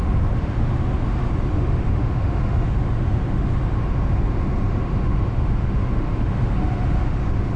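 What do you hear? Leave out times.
DAF XF truck's diesel engine and road noise at a steady cruise: a constant low rumble with a faint steady whine over it.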